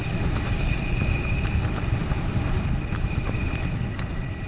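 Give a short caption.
Steady wind rushing over the microphone of a skydiver's head-mounted camera during the descent under a parachute canopy, swelling and easing slowly, with a faint steady high whistle.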